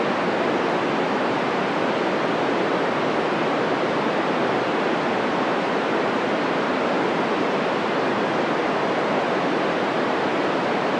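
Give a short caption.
Steady hiss of an FM radio receiver tuned to 145.800 MHz, with no SSTV tones in it: the receiver is putting out plain channel noise with no signal.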